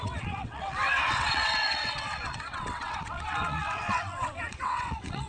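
Several people shouting at once during a live play, with long drawn-out yells that overlap for a few seconds before fading near the end, over a low rumble.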